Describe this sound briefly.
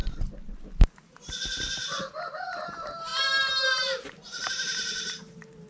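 Goats bleating.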